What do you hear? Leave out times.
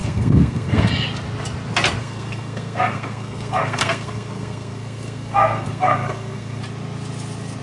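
Aluminium ladder and wooden blocking being shifted and set on uneven ground.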